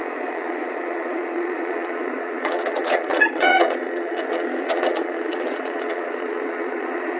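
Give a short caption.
JCB JS140 tracked excavator's diesel engine and hydraulics working steadily while digging, with a whine that wavers in pitch as the load changes; it sounds thin, without its low rumble.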